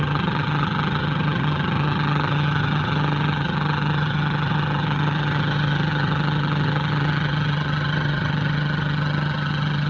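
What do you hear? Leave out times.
Engine of a walk-behind power tiller running steadily under load as its rotary tines churn the soil.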